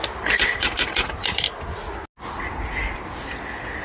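A quick series of sharp metallic raps about half a second in, lasting about a second: knocking on a front door. The raps are followed by quiet outdoor background.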